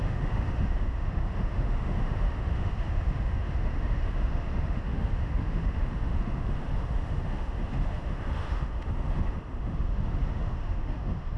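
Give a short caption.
Steady wind rush buffeting the microphone of a sportbike riding at speed through canyon curves.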